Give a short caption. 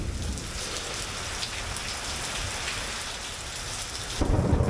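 Heavy rain falling on wet pavement.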